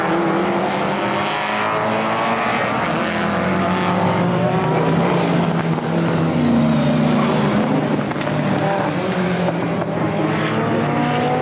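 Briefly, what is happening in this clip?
A stream of 1960s saloon race cars at racing speed, including a big American V8 saloon, engines at full throttle. The engine notes overlap, rising and falling as the cars pass and change gear.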